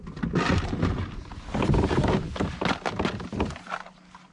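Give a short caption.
Fishing gear being handled aboard a kayak: irregular thunks, knocks and rattles.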